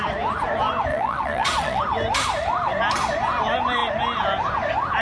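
Emergency vehicle siren sounding a fast yelp, its pitch sweeping up and down about three and a half times a second. Two short bursts of noise cut in around two seconds in.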